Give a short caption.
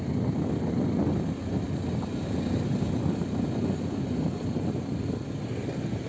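A vehicle driving along a dirt road: a steady engine drone under the rough, continuous noise of tyres rolling over the unpaved surface.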